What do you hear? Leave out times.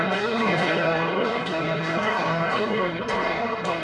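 Church bells pealing: several bells struck over and over in an overlapping, irregular pattern with long ringing tones.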